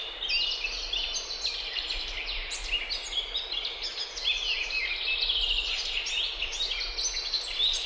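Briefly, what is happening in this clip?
Dense, continuous high-pitched bird chirping and peeping, many short calls overlapping without a break.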